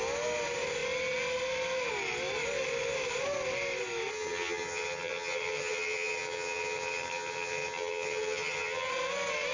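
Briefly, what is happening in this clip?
FPV racing quadcopter's brushless motors and propellers whining, several close pitches rising and falling together with the throttle.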